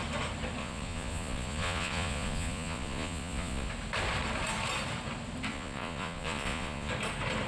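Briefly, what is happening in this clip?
Excavator engine running steadily at a building demolition.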